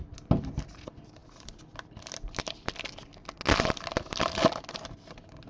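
Plastic wrapper of a Topps Star Wars Journey to The Force Awakens trading card pack crinkling and tearing as it is opened by hand. The crackling builds about one and a half seconds in and is loudest around three and a half to four and a half seconds in.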